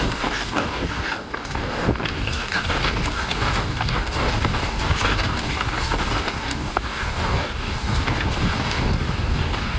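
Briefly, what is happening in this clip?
Electric mountain bike descending a rough dirt trail: tyres rolling over dirt and stones, with the bike rattling and knocking over bumps.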